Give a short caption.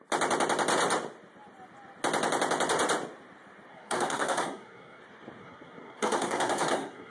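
Automatic gunfire from a navy ship's deck guns.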